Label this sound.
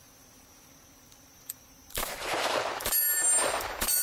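revolver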